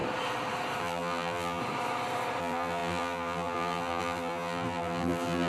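Metra F40PH diesel locomotive (EMD 645 V16) approaching head-on, its engine running with a steady high whine over a broad rushing noise.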